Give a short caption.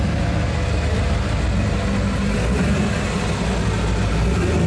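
Car engines running close by: a low rumble whose pitch shifts up and down now and then.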